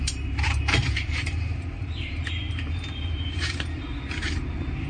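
Kitchen knife cutting through a raw brinjal (eggplant) and tapping on a steel plate: a few sharp clicks, about three in the first second and a half and two more near four seconds in, over a steady low hum.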